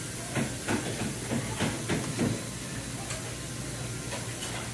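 Restaurant room noise: a steady hiss over a low hum, with snatches of voices during the first couple of seconds.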